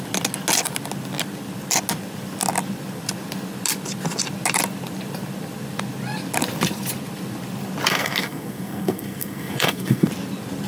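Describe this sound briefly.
Plastic LEGO bricks clicking and rattling as they are handled and pressed together: a scatter of sharp, irregular clicks over a faint steady hum.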